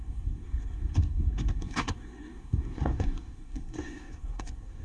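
Handling knocks and clatters on sheet-metal roofing: a few sharp knocks, the loudest about two and three seconds in, over a low rumble.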